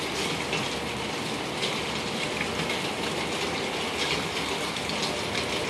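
Steady rain falling on wet ground and puddles, with scattered faint drip ticks.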